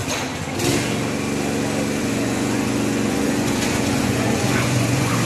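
Small petrol go-kart engine starting up about half a second in, then running steadily.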